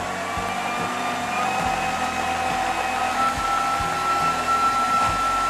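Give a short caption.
Electric food processor running with its whisk attachment, whisking coconut cream.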